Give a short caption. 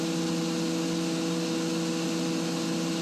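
An Atlas Copco GA160 oil-injected rotary screw air compressor runs with a steady hum made of several fixed tones. It is in its unloaded state, with outlet pressure falling from about 8 to 7 bar.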